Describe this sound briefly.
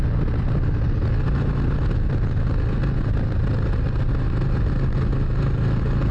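Harley-Davidson V-twin motorcycle under way, heard from the rider's microphone as a steady loud rumble of wind and engine.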